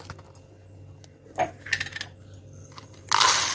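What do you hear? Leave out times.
Glass spice jars, their plastic lids and clear plastic cups clinking and knocking as they are handled and set down on a tiled counter.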